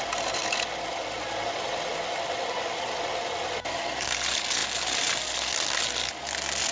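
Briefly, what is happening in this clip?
Wood lathe motor running steadily while a teak-root blank spins.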